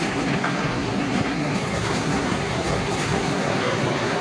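Creek water rushing steadily.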